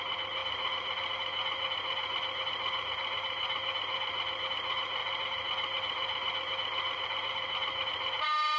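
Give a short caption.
Model diesel locomotives on a model railway: first a model train running past on the track, with motor and wheel noise.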